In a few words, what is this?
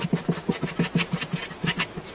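marker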